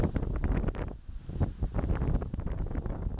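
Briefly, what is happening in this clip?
Wind buffeting the microphone in loud, irregular low rumbling gusts that drown out everything else.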